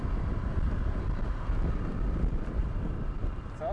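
Motor scooter ride through city traffic: a steady, heavy low rumble of wind and engine on the microphone, with road traffic around.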